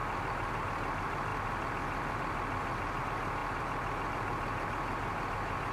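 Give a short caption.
Fire engine running steadily at a constant speed while pumping water to charged hose lines.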